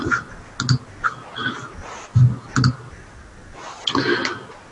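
A few faint, scattered computer mouse clicks over near silence, the sharpest about four seconds in.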